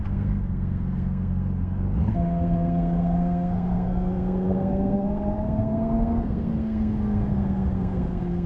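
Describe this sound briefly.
Inline-four engine of a 2017 Yamaha R6 sport bike running at road speed, heard from the rider's position.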